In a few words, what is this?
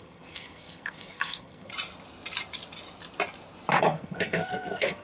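steel bowl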